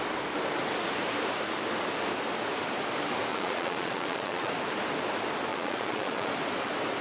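Steady rush of water pouring and splashing over rocks in a small stream cascade.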